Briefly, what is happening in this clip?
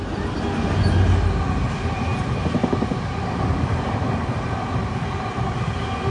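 Freight train passing close by.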